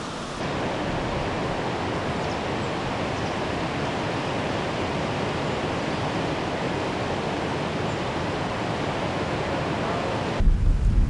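Floodwater rushing over a submerged road, a steady hiss of water. About ten and a half seconds in it gives way to gusty wind buffeting the microphone.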